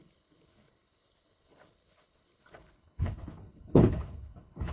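Steady high-pitched drone of insects chirring, then about three seconds in two loud thumps, the second the loudest.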